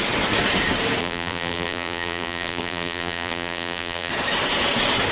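Vintage LEGO 725 steam train's 12-volt motor running, with the locomotive and wagons rattling steadily around plastic track. The sound stops suddenly just before the end.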